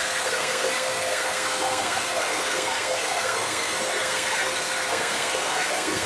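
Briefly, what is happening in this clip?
PET bottle grinder running with a steady hiss and whine, and scattered crackles as plastic bottles are fed in and chopped by its blades.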